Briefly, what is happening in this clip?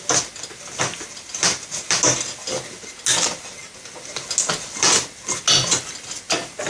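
Light, irregular clicks and knocks of metal parts being handled and fitted on a Snapper walk-behind mower's belt drive, with a belt being worked around the pulleys.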